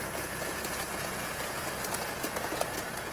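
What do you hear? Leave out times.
Model trains running on track, wheels rolling and clattering over the rails.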